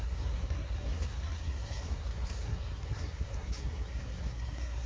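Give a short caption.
Mobile crane's diesel engine running steadily under load as it holds and lowers a suspended snowplow, a deep, even rumble.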